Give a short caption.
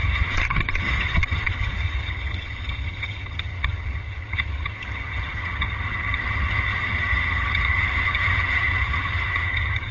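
Mountain bike running fast down a rough gravel and dirt trail, heard from a handlebar-mounted camera: a continuous rush of tyre noise, rattle and wind on the microphone.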